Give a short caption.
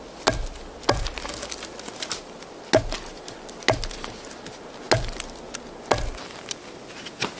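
Varusteleka Skrama bush knife chopping into a log.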